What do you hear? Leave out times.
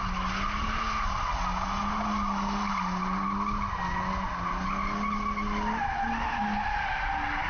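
1999 Ford Mustang drifting: its tires squeal in one long, wavering screech over the engine's rising and falling revs.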